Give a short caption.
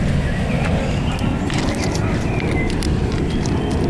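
Cats eating from a plate on the ground.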